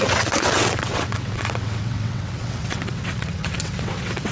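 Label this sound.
footsteps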